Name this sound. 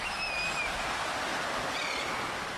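ocean waves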